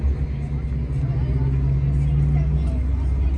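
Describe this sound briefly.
Steady low rumble of outdoor background noise.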